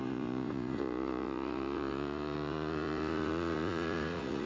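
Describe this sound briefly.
Bullit Hero 125's single-cylinder 125cc four-stroke engine under way.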